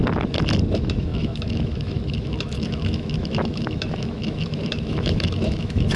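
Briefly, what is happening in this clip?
Wind rushing over an action camera's microphone on a road bike riding in a pack, with steady tyre and road noise and scattered sharp clicks.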